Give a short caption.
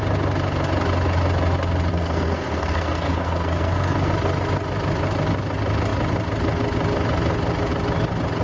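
Vintage sports car's engine running for a static noise test.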